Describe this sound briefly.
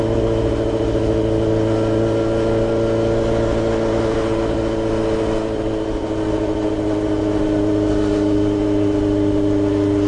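Sport motorcycle engine running under way, heard from the bike itself. It holds a steady pitch for long stretches, and the pitch jumps abruptly up or down several times.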